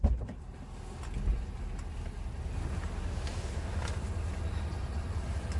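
Ford Super Duty pickup's engine idling, heard from inside the cabin as a steady low rumble. There are two knocks, about a third of a second and a second in, and a few faint clicks later.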